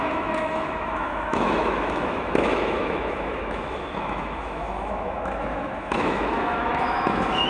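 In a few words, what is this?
tennis ball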